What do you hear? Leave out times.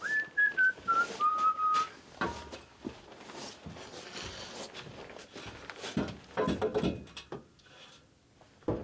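A person whistling a short tune of a few notes that step downward in pitch.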